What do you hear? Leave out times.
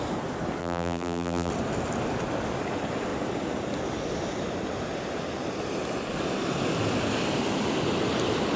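Ocean surf breaking and washing through the shallows, a steady rushing wash that swells and eases, with wind buffeting the microphone.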